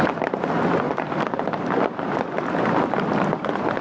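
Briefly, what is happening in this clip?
Steady rain falling, a constant hiss dotted with many close, sharp drop ticks.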